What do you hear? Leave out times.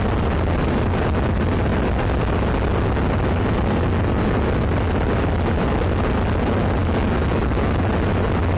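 Zenith CH 701 light aircraft's engine and propeller running steadily in cruise flight, heard inside the cockpit with the rush of airflow over the airframe. Loud and unchanging throughout.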